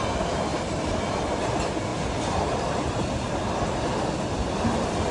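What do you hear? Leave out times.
Freight train wagons rolling past, a steady rumble and clatter of steel wheels on the rails.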